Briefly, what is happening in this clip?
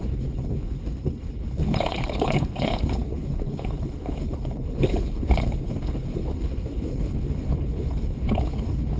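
Vehicle cabin noise while driving on a dirt road: a steady low rumble, with a few brief louder knocks and rattles.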